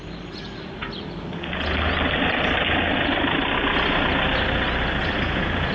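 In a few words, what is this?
engine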